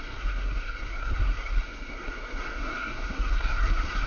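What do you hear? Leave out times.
Yamaha YBR 125's single-cylinder four-stroke engine running on the trail.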